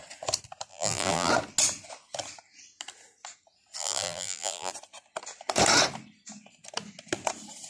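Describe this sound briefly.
Plastic RC car remote control being handled with AA batteries in its open battery compartment: irregular plastic clicks and taps.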